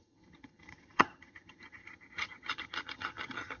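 Metal pizza cutter wheel rolling through a baked pizza crust: a scratchy crunching in quick strokes over the last second and a half or so, after a single sharp click about a second in.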